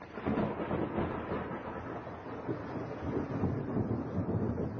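Thunder following a nearby lightning strike: a loud, uneven rumble that sets in about a third of a second in and rolls on with irregular swells.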